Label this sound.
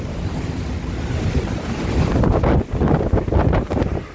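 wind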